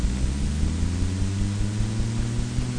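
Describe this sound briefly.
Engine of a vehicle driving alongside the racing camels, running low.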